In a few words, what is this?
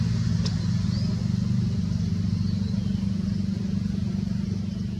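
vehicle engine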